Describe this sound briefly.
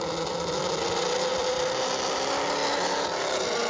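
RC cars running on asphalt.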